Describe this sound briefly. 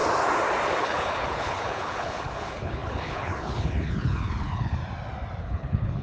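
Small gas turbine of a radio-controlled F-16 model jet whining through its take-off run.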